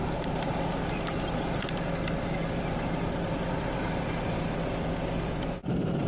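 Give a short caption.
Steady running noise of a vehicle engine idling, with a faint hum.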